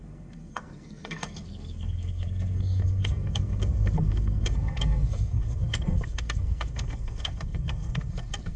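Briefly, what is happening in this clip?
Ratchet wrench clicking in quick runs as spark plugs are loosened and unscrewed from a three-cylinder engine's cylinder head.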